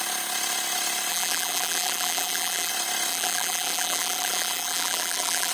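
Xiaomi portable electric air compressor running steadily as it pumps air into a bicycle tyre, the pressure climbing toward 27 PSI.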